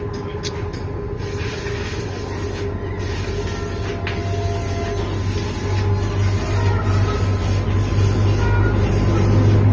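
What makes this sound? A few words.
machine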